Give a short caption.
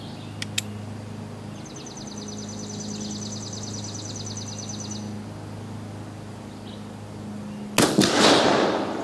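Uberti Walker .44 black-powder cap-and-ball revolver.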